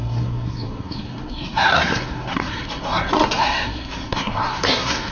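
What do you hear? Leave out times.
Tennis point on a clay court.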